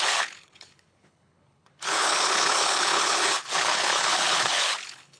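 Reciprocating saw (Sawzall) cutting through a tree branch in bursts: a short cut that stops about half a second in, then after a pause a longer cut of about three seconds with a brief break in the middle.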